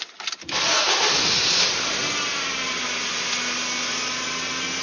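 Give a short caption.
Mk1 Ford Focus engine started after a few clicks.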